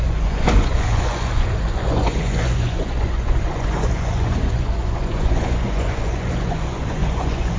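Small boat's engine running steadily, with wind on the microphone and waves around the hull.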